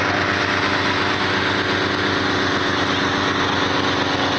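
Petrol-engine inflator fan running steadily at high speed, blowing cold air into a hot-air balloon envelope during cold inflation.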